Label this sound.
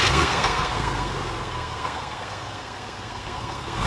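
car engine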